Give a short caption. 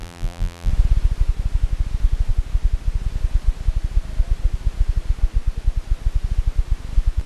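Wind buffeting the camera's microphone.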